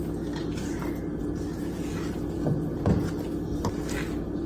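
Spatula stirring thick muffin batter in a stainless steel mixing bowl: faint squishing and scraping, with a couple of sharper knocks against the bowl, the loudest about two and a half seconds in.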